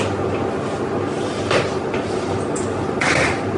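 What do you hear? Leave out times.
Irregular knocks, taps and clatter of cleaning work: a long-handled floor-cleaning tool and other objects bumping against a stainless-steel table and the floor, over a steady low hum.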